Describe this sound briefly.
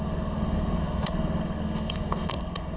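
Steady low hum of an EN57 electric multiple unit standing at the platform, with a few sharp clicks scattered through.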